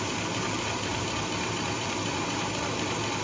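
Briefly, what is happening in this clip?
Large sawmill band saw and its log carriage machinery running with a loud, steady mechanical noise.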